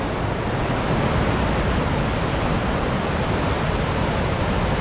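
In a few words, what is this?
waterfall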